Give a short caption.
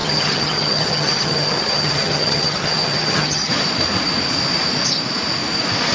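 Chorus of insects in woodland, a steady high-pitched whine with pulsing trills coming and going.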